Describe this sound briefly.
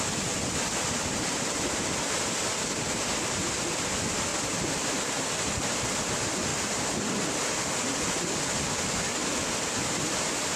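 Steady rush of water pouring over a wide river's low rocky cascades.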